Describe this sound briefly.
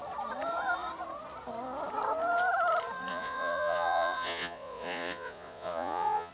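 A large flock of brown laying hens clucking continuously, many calls overlapping, with a few sharp clicks here and there.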